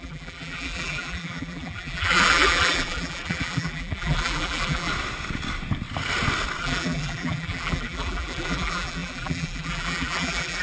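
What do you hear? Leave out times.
Skis hissing and scraping over packed snow, swelling and fading with each turn.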